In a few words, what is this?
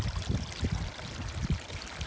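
creek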